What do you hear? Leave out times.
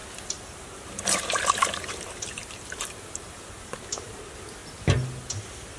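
Water splashing in a steel basin as vegetables are washed by hand, with scattered knocks and splashes.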